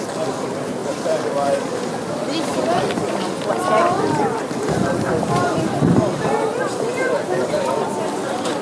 Oxford, Oxfordshire, Reino Unido - Bonn Square
Bonn Square is a dynamic public space located in the centre of Oxford